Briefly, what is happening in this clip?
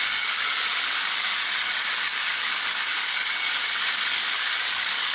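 Electric hand mixer with wire whisks beating eggs, sugar and oil in a glass bowl.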